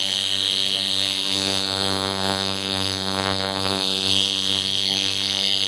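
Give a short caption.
Coil tattoo machine buzzing steadily while it inks a tattoo outline into the skin of a forearm.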